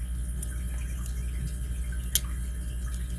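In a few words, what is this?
lock cylinder clip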